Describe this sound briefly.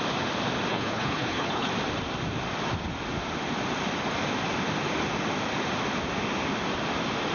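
Whitewater river in flood at high water: big standing waves and rapids rushing with a steady, unbroken noise.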